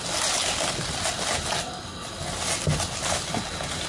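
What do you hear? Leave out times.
Plastic cling film crinkling and crackling in irregular bursts as it is peeled off a bowl of risen dough.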